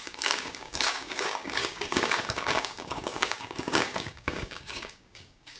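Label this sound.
card pack wrapper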